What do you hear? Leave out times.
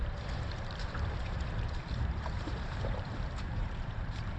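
Shallow creek water rushing over sticks and debris through a freshly breached mini dam, with low wind rumble on the microphone.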